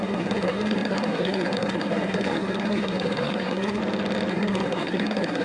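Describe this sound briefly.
Steady drone of a B 81500 AGC bimode railcar heard from inside the passenger cabin, its diesel engines running at an even pace.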